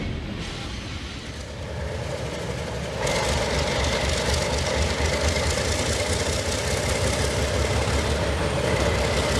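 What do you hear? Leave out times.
HO-scale model log train rolling by.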